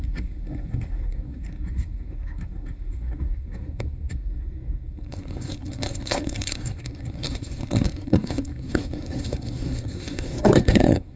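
Paper wrapping being scratched at, then torn and peeled off a cardboard tube, with crinkling and a loud half-second rip near the end.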